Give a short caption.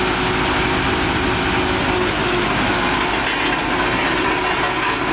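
Diesel engine of a 1988 Caterpillar CS-433B vibratory drum compactor, running loudly.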